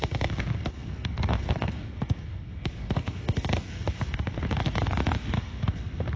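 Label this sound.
fireworks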